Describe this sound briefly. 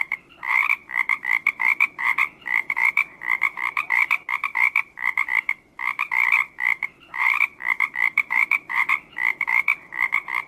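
Frogs croaking.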